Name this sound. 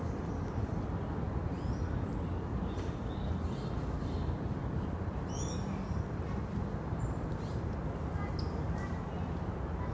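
animal calls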